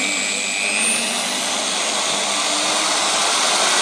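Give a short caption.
Electric motor of a mains appliance running through a homemade dimmer, its whine rising and falling in pitch as the speed is turned up and down.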